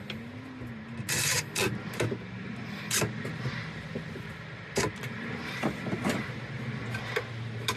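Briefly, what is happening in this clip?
Cordless drill-driver whirring in short bursts as it drills a pilot hole and drives a screw into a metal drawer runner, with sharp clicks and knocks from the tool and the runner in between.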